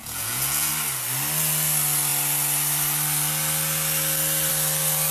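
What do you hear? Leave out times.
Small gas engine of a pole saw running at high revs, easing off and revving back up several times as limbs are cut.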